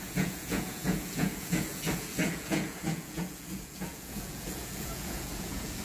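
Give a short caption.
GWR Saint-class steam locomotive 2999 'Lady of Legend' pulling away with its train.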